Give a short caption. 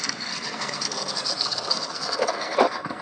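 A Traxxas 1/16 Slash 4x4 RC truck's electric motor and drivetrain whining steadily as it drives over gravel and dirt, with the tyres crunching on the grit.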